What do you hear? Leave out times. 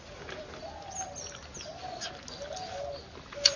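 Birds calling: a steady run of low, repeated cooing notes, with a few faint high chirps. Several sharp clicks stand out above them.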